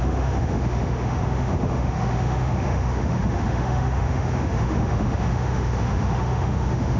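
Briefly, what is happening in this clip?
Loud canal express boat under way, its engine running with a steady low drone over the rush of water and wind.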